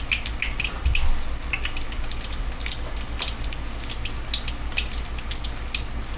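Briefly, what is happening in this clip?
Egg rolls deep-frying in hot peanut oil in a stainless steel pot: a steady crackling sizzle with many small pops.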